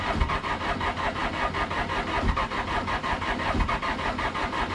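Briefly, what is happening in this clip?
Bobcat skid-steer loader's diesel engine starting cold on winter diesel.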